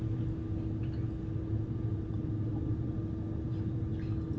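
Steady low background hum with a faint held tone running through it. A couple of faint light clicks of a fork on a plate come in along the way.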